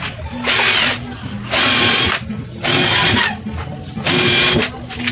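Cordless drill whining into a plywood side panel in five short bursts, each under a second, with brief pauses between them.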